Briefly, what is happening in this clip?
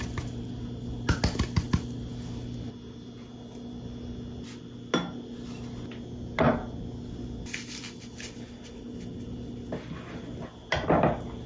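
Scattered knocks and clinks of a wooden spoon against a glass bowl as a seasoning paste is mixed.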